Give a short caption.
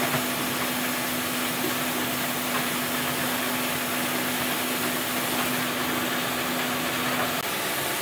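Steady hum and hiss of a running machine.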